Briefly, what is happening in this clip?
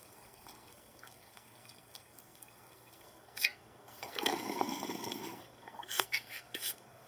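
Water bong bubbling as smoke is drawn through it.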